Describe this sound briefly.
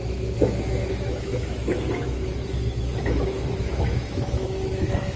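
Hydraulic excavator working on a building demolition: a steady engine drone with a whine, broken by scattered knocks and crunches of concrete being broken.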